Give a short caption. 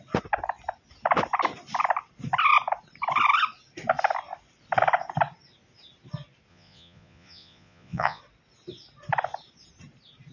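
Serama bantam hens clucking.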